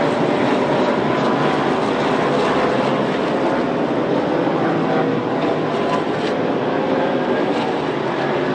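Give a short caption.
A field of NASCAR Cup Series stock cars' V8 engines running at racing speed, several engine notes overlapping and rising and falling as the cars go by.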